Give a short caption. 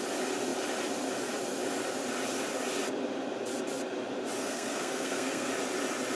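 An airbrush spraying paint in long bursts, its hiss cutting out briefly a dozen or so times as the trigger is let off and pressed again. A steady hum runs underneath.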